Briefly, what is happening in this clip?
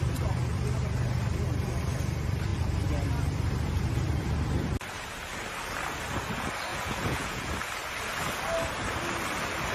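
A truck engine runs steadily under a few voices.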